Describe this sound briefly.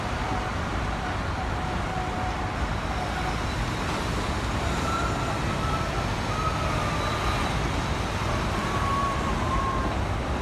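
Steady city road-traffic noise, a constant low rumble.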